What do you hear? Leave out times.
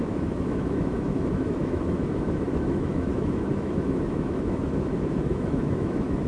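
Steady, even white noise, weighted toward the low end, with a faint thin steady tone above it and no knocks or clatter.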